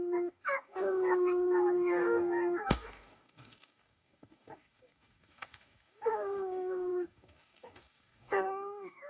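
Hounds baying at a treed mountain lion in long, drawn-out howls, then a single gunshot about two and a half seconds in. The baying stops briefly after the shot and comes back as two shorter howls near the end.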